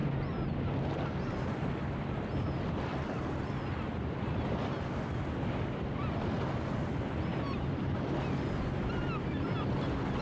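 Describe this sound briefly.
Wind and small waves lapping on a shallow flat.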